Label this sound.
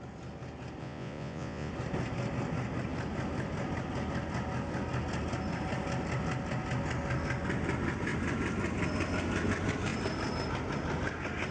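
diesel locomotive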